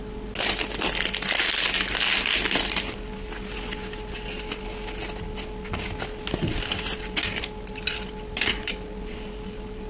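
Clear plastic packaging crinkling and rustling for about two and a half seconds as it is pulled off a cloth cutlery pouch, followed a few seconds later by a few light clicks and taps of wooden utensils being handled.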